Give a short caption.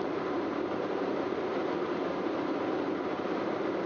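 Steady drone of a car travelling along a highway, heard from inside the cabin: tyre and road noise mixed with the engine, holding an even pace throughout.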